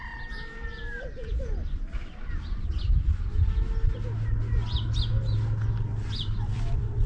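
Small birds chirping in short, repeated high calls over a low rumble, with a steady low hum joining about halfway through.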